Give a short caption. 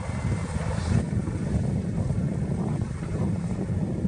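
Diesel engines of heavy earthmoving machinery running continuously while working soil, the engine note rising and falling a little with load.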